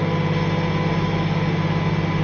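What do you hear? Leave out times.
Microwave oven running with a steady hum.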